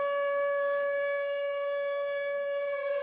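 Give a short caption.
Air raid / tornado warning siren wailing.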